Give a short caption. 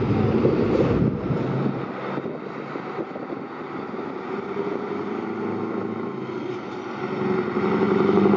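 Heavy diesel trucks driving past one after another, each engine and its tyre noise swelling as it comes close and fading as it moves away.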